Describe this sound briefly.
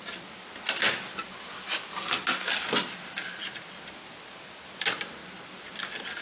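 Fingers working a Ferranti ULA chip into its socket on a ZX Spectrum circuit board: scattered small clicks and scrapes of the chip and its pins.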